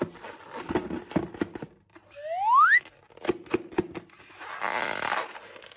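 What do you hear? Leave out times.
Crunchy slime and a rubber balloon being squeezed and handled.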